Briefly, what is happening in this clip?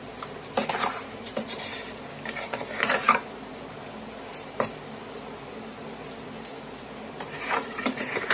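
Metal spoon clinking and scraping against a stainless steel bowl while prawns are mixed into a thick spice paste. The taps come irregularly, with busier spells of scraping and one sharp clink standing out.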